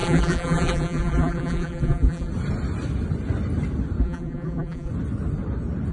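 Low, dense rumbling roar of a huge explosion's aftermath, with no clear tones, slowly easing off.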